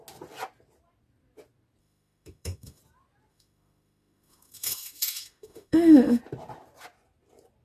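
Metal measuring spoons clinking and jangling together while baking soda is measured out, with a few short scraping and rustling sounds from the spoon and box.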